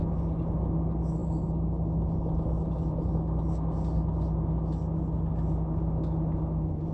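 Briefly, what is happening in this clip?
Heavy truck's diesel engine running steadily at cruising speed, with a low even hum and tyre and road noise, heard from inside the cab.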